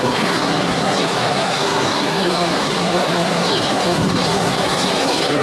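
Outdoor ambience: a faint steady low hum that sets in about half a second in, with scattered faint bird chirps.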